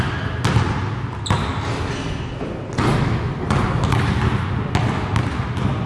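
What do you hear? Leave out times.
Basketballs bouncing on a gym floor in irregular, repeated thuds, with short high squeaks between them.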